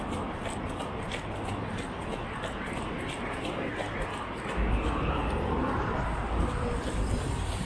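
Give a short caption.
City street ambience beside a wide, busy avenue: steady traffic of cars and buses passing, with passers-by talking.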